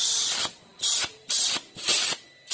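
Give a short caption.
Compressed air hissing from an air chuck on the valve stem in about eight short bursts, inflating a freshly remounted tubeless motorcycle tyre.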